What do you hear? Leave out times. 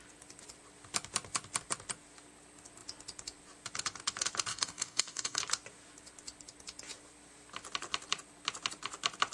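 Makeup sponge dabbing acrylic paint through a cardstock stencil onto a paper journal page.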